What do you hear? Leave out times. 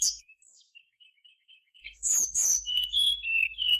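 Hill blue flycatcher (tledekan gunung) singing loud, fast phrases of high, varied whistles, downward-slurred notes and quick trills.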